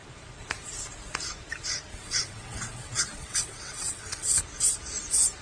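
Pionus parrot wheezing: a faint run of short, raspy hisses, about two to three a second, growing louder toward the end. This is the 'Pionus wheeze' the birds usually make when excited; it can sound like a respiratory problem but is normal.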